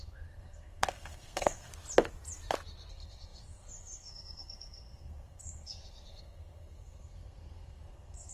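Small forest birds chirping and calling on and off over a low steady rumble. Four sharp knocks come about one to two and a half seconds in and are the loudest sounds.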